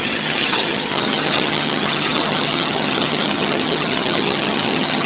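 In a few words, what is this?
rain and traffic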